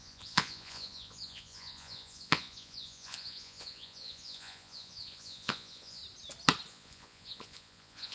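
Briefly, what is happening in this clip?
A soccer ball being juggled with the outside of the foot.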